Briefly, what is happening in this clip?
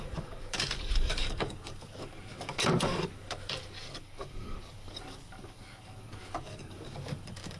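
Hand tools working on a Polaris RZR drive shaft: a screwdriver prying and scraping against metal to free a stuck part, heard as a string of separate knocks and scrapes.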